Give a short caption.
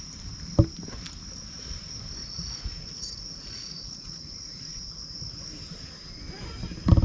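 A steady high-pitched insect drone.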